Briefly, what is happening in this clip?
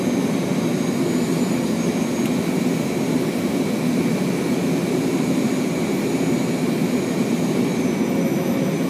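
Steady flight-deck noise of a Fokker 100 on final approach: airflow rush and the hum of its rear-mounted Rolls-Royce Tay turbofans.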